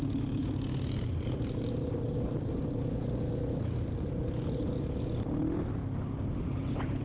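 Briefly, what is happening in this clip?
Quad bike's engine running while ridden, its pitch rising and falling gently with the throttle.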